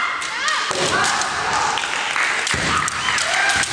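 Women kendo fighters' high, drawn-out kiai shouts, with sharp clacks of bamboo shinai and a heavy stamping thud on the wooden floor about two-thirds of the way in.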